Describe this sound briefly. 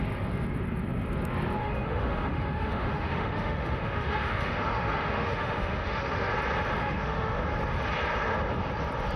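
Airbus A330-900neo's twin Rolls-Royce Trent 7000 turbofans at takeoff power: a steady, loud jet roar with a whining fan tone.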